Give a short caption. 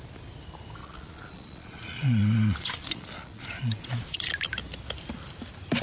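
Hands sloshing and scooping through a shallow muddy pool.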